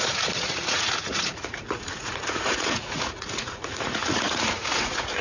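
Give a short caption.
Newspaper wrapping crumpled and torn by hand as a parcel is unwrapped.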